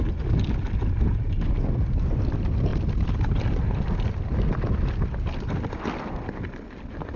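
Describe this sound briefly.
Mountain bike riding over a loose gravel and rock trail: tyres crunching, the bike rattling with irregular knocks from the rough ground, and wind buffeting the microphone.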